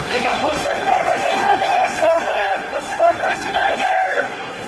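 Spectators and coaches shouting and talking over one another, a steady crowd hubbub of many voices. A short steady high-pitched tone sounds near the end.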